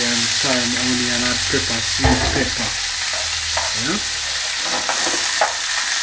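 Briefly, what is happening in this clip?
Chopped onion, sweet pepper and thyme sizzling loudly in hot oil in a nonstick frying pan, stirred with a spatula that taps and scrapes against the pan now and then. The sizzle slowly dies down.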